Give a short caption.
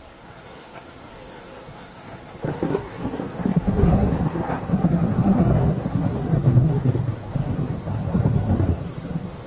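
Thunderstorm: rain falling steadily with rolling thunder.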